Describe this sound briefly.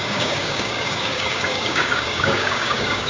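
A few clicks.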